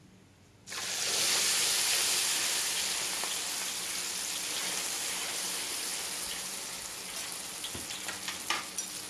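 Thin beaten egg hitting a wok of hot oil about a second in: a sudden loud sizzle that slowly eases into steady deep-frying, with scattered sharp pops near the end. The spitting comes from water mixed into the egg batter.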